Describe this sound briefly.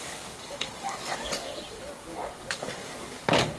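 Old wooden picket garden gate being handled and shut.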